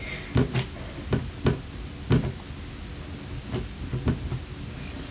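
Ink pad in its plastic case dabbed again and again onto a red rubber stamp to ink it: about eight soft, irregular taps, the later ones fainter. The pad is nearly dry and needs re-inking, so it is worked around the stamp to pick up ink from its wetter spots.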